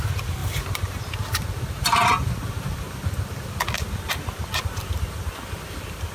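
Fresh banana leaf crinkling and crackling as hands fold it into a parcel: several short sharp crackles and one louder brief burst about two seconds in, over a steady low rumble.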